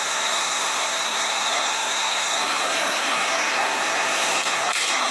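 Electric heat gun running steadily: the rush of its blower with a faint steady whine on top, heating a MOSFET on a circuit board to melt its solder. One short sharp click about four and a half seconds in.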